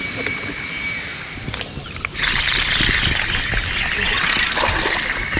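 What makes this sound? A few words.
fish splashing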